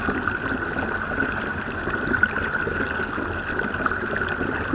Recorded with a pair of JrF D-Series hydrophones into a Marantz PMD661
CO, USA, 2 January 2016, ~09:00